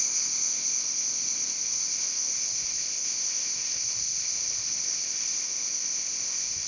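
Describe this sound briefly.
A steady, high-pitched insect chorus drones without a break.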